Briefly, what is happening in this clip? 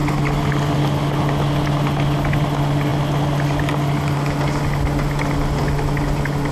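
Garaventa fixed-grip chairlift in motion, heard from a riding chair.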